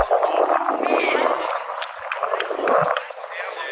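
Distant shouting from footballers and spectators across an outdoor pitch, a few voices calling out at once with short gaps, with no close voice.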